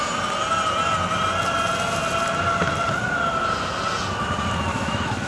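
Boosted electric skateboard's motor whine, a steady high-pitched tone that rises and falls slightly with the board's speed, over the low rumble of its wheels rolling on a concrete court.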